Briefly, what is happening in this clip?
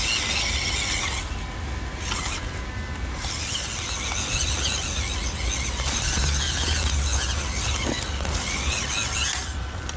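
The 180-size brushed electric motor and gearbox of a WPL C24-1 1/16-scale RC crawler whine at a high pitch, the pitch rising and falling with the throttle as it drives.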